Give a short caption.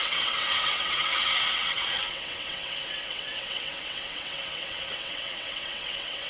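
ESU sound decoder in an HO-scale V60 diesel shunter model playing a diesel engine sound through its small speaker.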